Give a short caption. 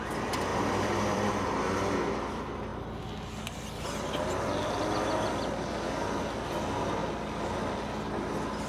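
Truck engine running steadily while the truck and its car trailer are being maneuvered, with a few faint knocks.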